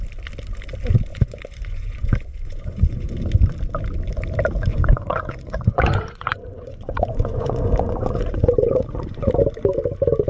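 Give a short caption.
Underwater sound picked up by a camera held below the surface: a constant low rush of moving water with gurgling, broken by many scattered sharp knocks and clicks.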